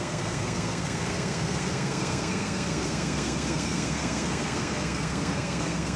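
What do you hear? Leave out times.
Four-cylinder inline MWM 4.12 TCE diesel (150 hp) of an Agrale MA 8.5 bus running with a steady low drone. There are a few hisses of compressed air from the bus.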